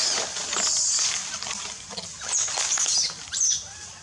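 Dry twigs and brush rustling and crackling, with a run of sharp snaps and bursts of rustle about two and a half to three and a half seconds in.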